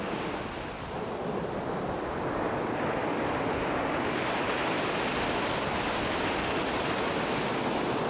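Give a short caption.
Ocean surf on a beach.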